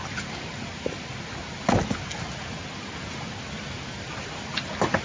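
A single sharp knock about one and a half seconds in and a couple of fainter knocks near the end, over a steady low hiss.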